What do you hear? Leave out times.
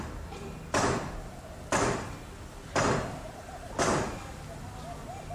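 Rhythmic chopping blows in the crown of a coconut palm.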